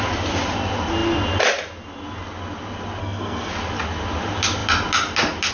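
Hard plastic toy pieces being handled: one sharp, loud clack about one and a half seconds in, then a quick run of about seven light clicks near the end.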